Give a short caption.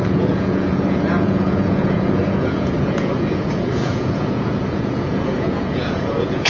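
Bus running along a road, heard from inside the cabin: a steady engine and road hum whose pitch shifts as it drives.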